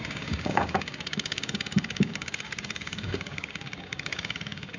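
A small engine running steadily with a rapid, even beat, with a few dull knocks about a second in and twice around two seconds in.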